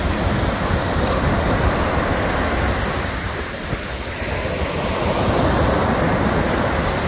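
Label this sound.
ocean waves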